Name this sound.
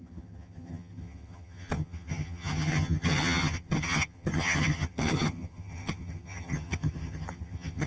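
scraping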